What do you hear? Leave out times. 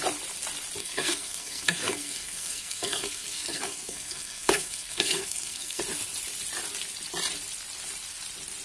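Oil sizzling in a metal wok as beef meatballs, tempeh and chillies are stir-fried.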